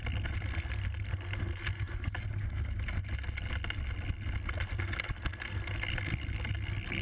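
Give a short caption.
Heavy wind rumble on an action camera's microphone as a mountain bike rides fast down a dirt trail, with tyre noise and frequent knocks and rattles from the bike over bumps.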